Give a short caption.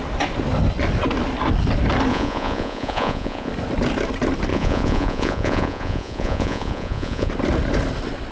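Cross-country mountain bike riding fast down a dirt forest trail, heard from an action camera mounted on the rider: continuous tyre noise on the dirt with the bike rattling and clattering over bumps, and wind on the microphone.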